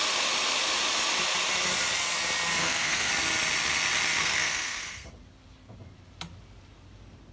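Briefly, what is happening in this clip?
DeWalt 18V XR cordless drill drilling into a seized stud in a cast-iron exhaust manifold.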